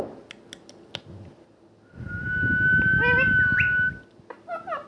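Indian ringneck parakeets chirping in short, bending notes, with a steady whistle held for about two seconds over a low rumble near the middle. A few sharp clicks come first.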